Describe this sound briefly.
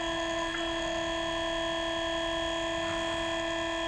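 Small electric pump of a Boyle's law apparatus running with a steady hum made of several fixed tones, as it pushes fluid into the test chamber.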